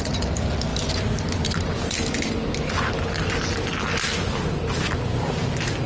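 Metal clips of resistance-band handles clicking and clinking as they are clipped onto the band, with two sharper clicks about one and a half and three and a half seconds in.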